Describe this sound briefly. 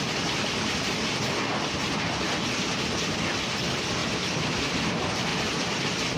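Express train running at speed, heard loud from an open coach doorway: a continuous rumble with wheels clattering over the rail joints.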